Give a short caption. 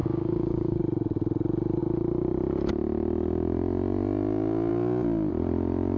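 Benelli 150S motorcycle's single-cylinder engine pulling hard through the gears.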